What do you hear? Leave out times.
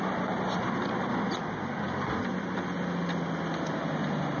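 Cummins 5.9-litre turbodiesel inline-six in a 1991 truck, running while driving and heard from inside the cab.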